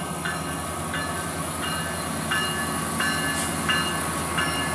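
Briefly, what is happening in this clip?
Union Pacific coal train pulling out behind its lead diesel locomotives, an SD70 and an SD90, the engines growing steadily louder as they approach and pass.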